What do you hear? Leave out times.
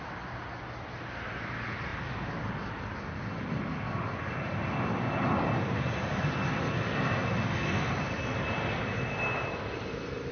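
Jet airliner engines running: a rumble that swells to its loudest.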